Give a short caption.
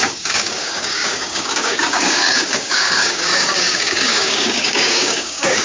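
Tamiya Mini 4WD cars running laps on a plastic lane track: a steady whir of their small electric motors with constant clicking and clattering as the cars run along the track sections and walls.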